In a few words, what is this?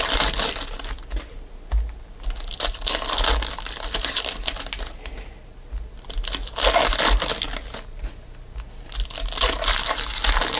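foil wrapper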